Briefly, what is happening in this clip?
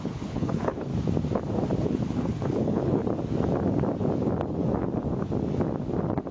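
Wind gusting across the camera's microphone.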